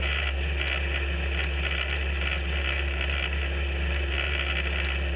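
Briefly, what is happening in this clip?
Sbarro Spyder sports-racing car's engine running steadily at low pit-lane speed, heard from the open cockpit.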